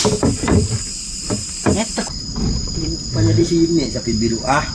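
Night insects ringing steadily at two high pitches. A short, loud noisy burst at the very start, a knock about two seconds in, and a few low voice sounds near the end.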